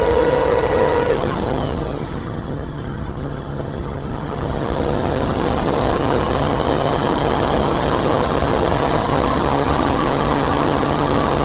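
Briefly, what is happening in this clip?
Onboard sound of a Multiplex FunJet Ultra model jet's electric motor and pusher propeller.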